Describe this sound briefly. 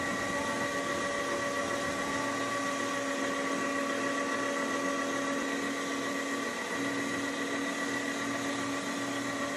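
Electric meat grinder running, its motor giving one steady whining hum as it grinds pork.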